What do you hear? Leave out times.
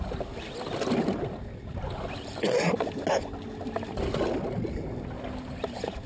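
Water sloshing and lapping against the hull of a small boat.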